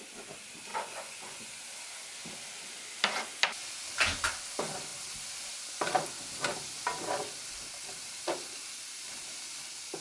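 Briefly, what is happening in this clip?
Diced onion, garlic and mushrooms sizzling steadily in a frying pan while a wooden spoon stirs them, knocking and scraping against the pan in scattered strokes.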